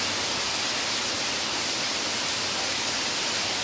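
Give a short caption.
Heavy rain falling steadily on foliage and roofs, with runoff pouring off a roof edge.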